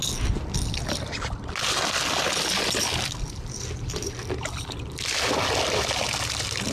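Water pouring and trickling out of a rusty metal bucket as it is held up over the lake, in two loud gushes, about one and a half seconds in and again about four and a half seconds in.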